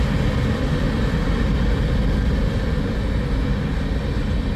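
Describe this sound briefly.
Long freight train rolling by on the rails: a steady rumble of wheels and cars that slowly fades as it moves off.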